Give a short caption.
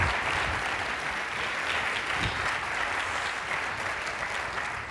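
A large audience applauding steadily, many hands clapping at once.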